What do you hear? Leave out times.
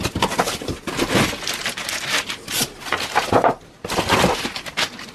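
Cardboard box and plastic wrap being handled: irregular rustling, crinkling and scraping as the foam packing insert is taken out and the plastic-wrapped tower fan is lifted from its box.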